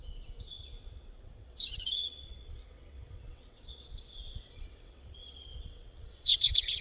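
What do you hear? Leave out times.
Small birds chirping and trilling in short, varied calls.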